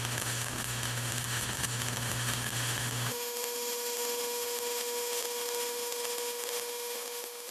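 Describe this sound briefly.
Stick-welding arc crackling and spitting steadily as a 7018 electrode burns along a fill pass, over a low electrical hum.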